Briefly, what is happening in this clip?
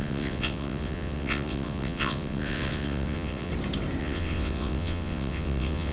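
Kitten pawing at a Drinkwell Platinum pet water fountain.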